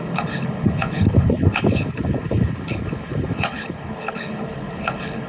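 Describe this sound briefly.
Kitchen knife slicing French beans on a bamboo cutting board.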